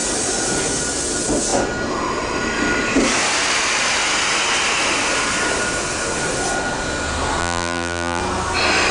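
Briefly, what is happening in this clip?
Tobu 10030-series electric train moving slowly into a station platform, its wheels squealing steadily over a continuous rumble of wheels on rail.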